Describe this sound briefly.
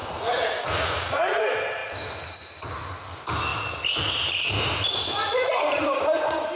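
Basketball bouncing repeatedly on a hard court during a half-court game, with players' voices calling out over the play.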